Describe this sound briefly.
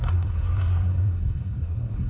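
Side-by-side UTV engine running loud and close, rising and falling in pitch as it is revved several times.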